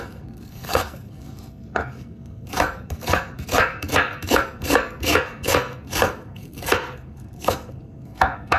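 Kitchen knife slicing an onion on a wooden cutting board: a run of sharp chopping strokes, slow at first, then about two to three a second, slowing again near the end.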